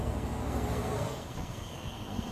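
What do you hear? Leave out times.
Outdoor background noise.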